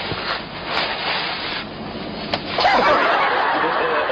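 People laughing inside a moving car, over the steady noise of the cabin; the laughter grows louder and higher about three seconds in.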